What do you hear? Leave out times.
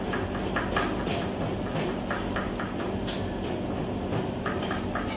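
Kitchen knife chopping on a plastic cutting board: quick, even strokes in runs, with a steady kitchen hum underneath.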